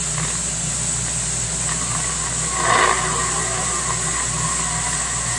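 CB radio receiver on channel 6 putting out open-channel static and a low rumbling buzz between transmissions, with a brief squawk about three seconds in.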